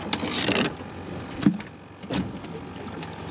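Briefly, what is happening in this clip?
Water slapping against the hull of a small fishing boat, with scattered knocks and thumps of gear and a fish being handled on the deck, over a faint steady hum.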